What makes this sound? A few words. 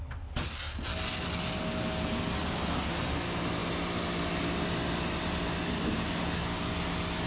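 pressure washer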